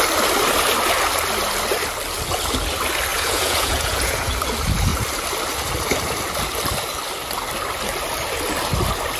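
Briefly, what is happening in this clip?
Small waves lapping and washing over a rocky shoreline.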